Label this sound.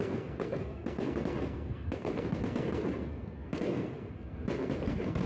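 fireworks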